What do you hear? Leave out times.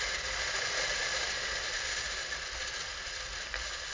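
Steady hiss of wind and road noise from a moving motorcycle, heard through a camera mounted on the bike, with a faint steady high whine.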